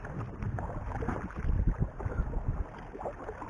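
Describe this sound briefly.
Wind buffeting the microphone in uneven gusts, over the water sounds of a double-bladed kayak paddle dipping and pulling through the water.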